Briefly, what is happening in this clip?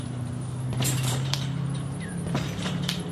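A trampoline being bounced on: irregular knocks and creaks from the springs and mat as the jumper lands. Underneath runs a steady low hum that shifts slightly in pitch.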